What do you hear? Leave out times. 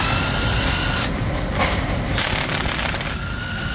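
Milwaukee M12 cordless tool on a socket extension loosening the cylinder-head bolts of a refrigeration compressor, running in about six short bursts with a rising whine in each.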